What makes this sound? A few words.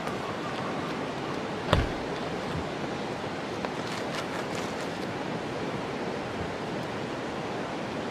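mug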